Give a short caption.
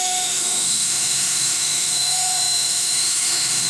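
WLtoys V977 micro RC helicopter's brushless motor and main rotor spinning up in a hand-held test run.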